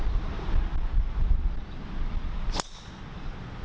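A driver striking a teed golf ball: one sharp, short crack about three-quarters of the way in, the shot struck out of the middle of the clubface. Wind rumbles on the microphone before it.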